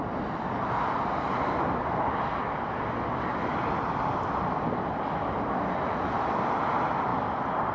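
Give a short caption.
Road traffic noise from lorries and cars driving past: a steady roar of tyres and engines that swells a little each time a vehicle goes by.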